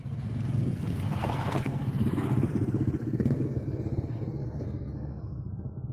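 Dirt bike engine coming down the motocross track and passing close by. It grows louder to a peak about one and a half to three and a half seconds in, then fades as the bike moves away.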